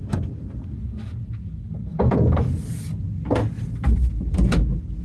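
Wooden cabinet doors on a sailboat's cabin joinery being opened and closed, with several separate knocks and clunks.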